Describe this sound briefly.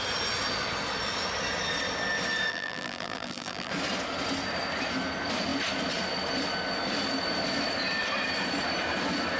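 Diesel road-switcher locomotives running at low speed, the low engine hum growing louder as they come closer.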